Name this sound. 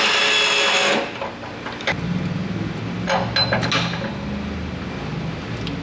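cordless drill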